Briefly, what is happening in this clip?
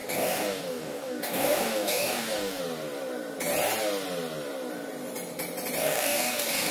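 A small engine, likely a chainsaw, revving up and down over and over.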